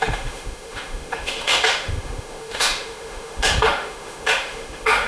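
Burning wood crackling and popping inside a closed wood stove: about ten sharp, irregular pops. A faint steady hum runs underneath.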